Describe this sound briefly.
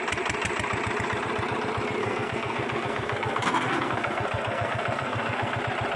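Hand tractor's single-cylinder diesel engine being crank-started.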